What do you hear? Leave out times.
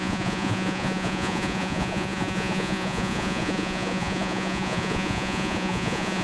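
Freight train's cars passing: covered hoppers, boxcars and tank cars rolling by with a steady, unbroken rumble of steel wheels on the rails.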